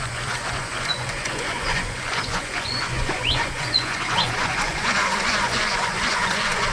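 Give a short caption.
Baitcasting reel being cranked to wind in a hooked juvenile snakehead: a steady fine rapid ticking of the reel's gears.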